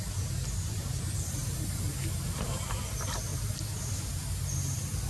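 Outdoor forest ambience: a steady low rumble with scattered short, high chirps, and a few faint clicks about halfway through.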